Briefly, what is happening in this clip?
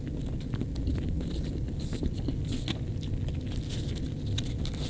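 Close-miked eating sounds: a metal spoon clicking and scraping in a styrofoam box of fried rice, and chewing. A string of short irregular clicks over a steady low hum.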